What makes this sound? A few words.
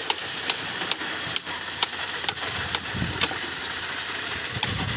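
concrete pump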